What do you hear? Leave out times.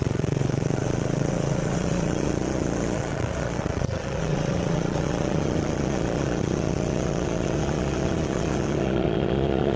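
Mini bike engine running under way, its revs rising and falling as the throttle is opened and eased off several times.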